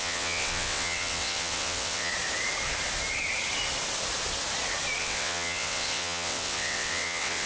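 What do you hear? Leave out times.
Outdoor ambience.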